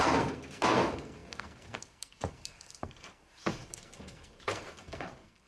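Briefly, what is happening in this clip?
Hammer strikes on a wooden framing board, driving a tight-fitting board into place in a wall frame. A few scattered knocks come first.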